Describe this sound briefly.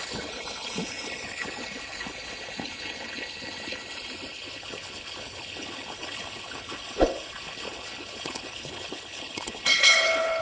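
A stream of water pouring into a swimming pool, a steady splashing rush of water.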